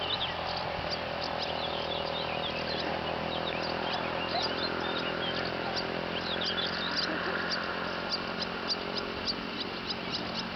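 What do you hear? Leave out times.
Small birds chirping in short, quick calls over a steady low hum.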